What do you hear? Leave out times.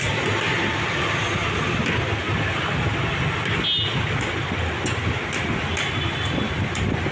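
Metal spatulas chopping and scraping chocolate ice cream on the chilled steel pan of a tawa ice cream counter.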